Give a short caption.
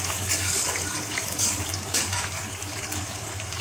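Chopped garlic and nigella seeds sizzling in hot oil in a metal kadai, stirred with a steel spatula that knocks against the pan a few times.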